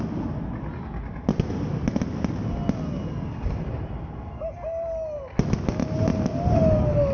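Aerial fireworks display: irregular sharp bangs over a constant crackle of bursting shells. A long, wavering tone sounds near the end.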